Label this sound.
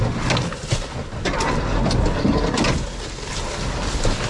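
footsteps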